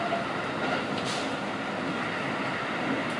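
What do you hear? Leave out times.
Keikyu New 1000 series electric train running at speed, heard from behind the cab: a steady rolling rumble and wheel-on-rail noise.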